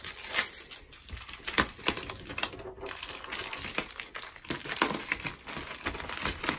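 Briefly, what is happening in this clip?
Plastic poly mailer crinkling and rustling in irregular crackles as a rolled-up jacket is pushed and pressed into it by hand.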